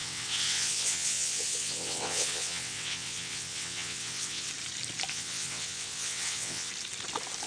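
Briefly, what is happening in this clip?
Pot roast juices sizzling in a Dutch oven on a campfire as cut vegetables are set into the hot pan beneath the lifted roasts.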